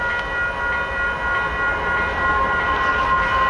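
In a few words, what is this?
crossing bell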